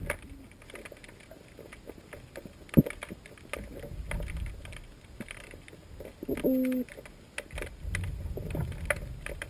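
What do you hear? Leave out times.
Scattered knocks and clicks over patches of low rumbling, like gear or the camera being jostled on a boat.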